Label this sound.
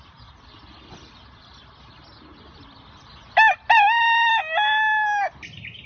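rooster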